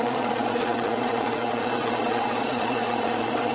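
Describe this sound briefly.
Drill press spinning a wire wheel brush against a wrought-iron froe blade, scrubbing off surface rust: a steady scrubbing hiss over the motor's hum.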